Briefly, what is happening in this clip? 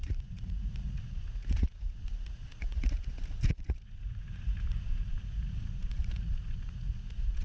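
Wind buffeting an action camera's microphone on a moving mountain bike, a heavy low rumble, with irregular rattles and knocks from the bike and tyres bouncing over a rough gravel trail.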